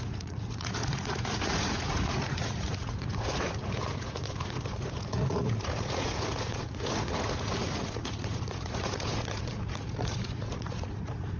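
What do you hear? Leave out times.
Plastic mailer and packaging crinkling and rustling as a parcel is cut open with scissors and unpacked, with a few sharp snaps.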